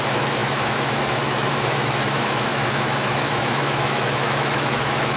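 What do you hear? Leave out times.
Steady whir of room fans and an air conditioner running, with a constant low hum.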